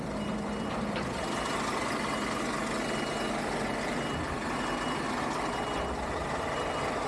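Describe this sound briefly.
Heavy diesel engines running steadily while a loader bucket tips grain into a bulk tipper trailer.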